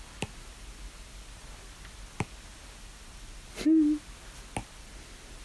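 Stylus tapping on a tablet's glass screen: about four sharp, separate taps, unevenly spaced. A short hum from a person's voice comes about two thirds of the way through.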